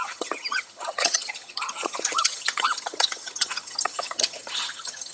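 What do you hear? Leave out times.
Muscovy ducks eating greedily from a metal pan of wet mash: a rapid, irregular clatter of bills pecking and dabbling against the pan.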